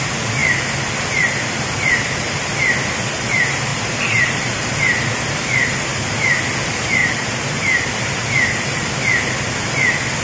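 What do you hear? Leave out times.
Night jungle ambience.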